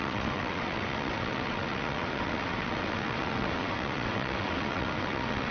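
Engine and propeller of a single-engine ultralight aircraft running steadily at takeoff power during its ground roll, heard from inside the cockpit.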